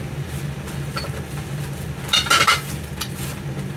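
A quick run of sharp clinks, hard ceramic knocking against ceramic, lasting about half a second halfway through, over a steady low hum.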